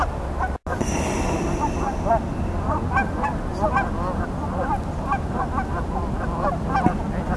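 Ducks calling on the water: many short nasal calls, rapid and overlapping, starting just after a brief cut-out about half a second in.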